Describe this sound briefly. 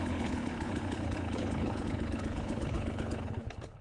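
KTM 300 TPI two-stroke dirt bike engine working up a steep, rocky single-track climb, its revs rising and falling with the throttle.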